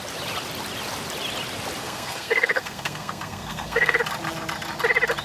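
Frogs croaking: three short, rattling croaks in the second half, roughly a second apart.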